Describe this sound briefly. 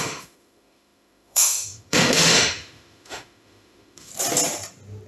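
Five short rustling, peeling sounds of a flexible self-adhesive mirror sheet being handled as thin strips are pulled off it.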